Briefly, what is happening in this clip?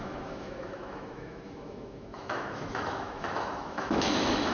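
Table tennis rally.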